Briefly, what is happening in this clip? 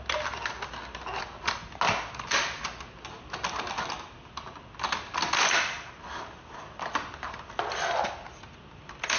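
Plastic clicks and clacks of a LEGO brick rifle being worked by hand: shells pressed into its magazine and the action cycled. The clicks come irregularly, with a few louder clattering bursts.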